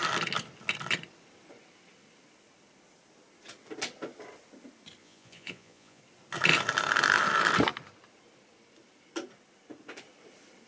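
Tri-ang model steam tank locomotive running on sectional track: the small electric motor and gears whir and the wheels rattle and click over rail joints and points. It comes up loudly twice, at the start and again about six seconds in, with scattered clicks between.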